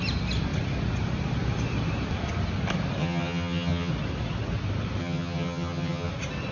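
Outdoor background noise: a steady low rumble, with a few faint sharp clicks, one clearer about two and a half seconds in.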